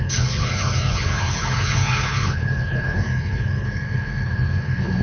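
Dremel rotary nail grinder running with a steady high whine. About half a second in it is pressed to a dog's toenail for around two seconds, giving a gritty grinding noise as the motor's pitch sags. It then rises back to the free-running whine.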